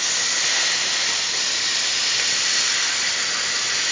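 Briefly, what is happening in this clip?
Oxy-fuel cutting torch on a Victor DC2400 pattern-tracing machine hissing steadily as its oxygen jet cuts through 5/8-inch steel plate.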